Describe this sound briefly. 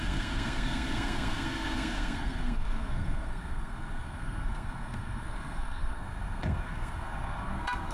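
A Nissan sedan rolls up slowly and stops.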